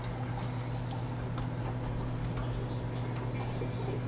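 Hot gear oil draining in a steady, free-flowing stream from a Subaru WRX six-speed manual transmission's drain hole into a drain pan, over a steady low hum.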